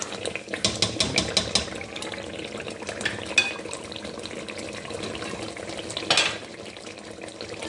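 A spoon stirring a pot of bubbling tomato stew, clicking and scraping against the side of the metal pot: a quick run of clicks about a second in, then single knocks and a longer scrape later on.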